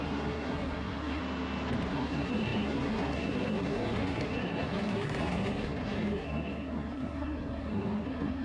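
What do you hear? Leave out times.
Kubota SVL65-2 compact track loader's diesel engine running steadily while it grades, with its backup alarm beeping in three stretches as the machine reverses. There are a few short knocks.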